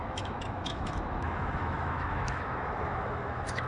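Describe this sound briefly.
Steady road-traffic noise.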